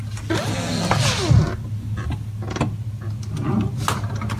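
A sliding glass patio door being slid open, its panel scraping along the track for about a second, with scattered light clicks and one sharp click near the end.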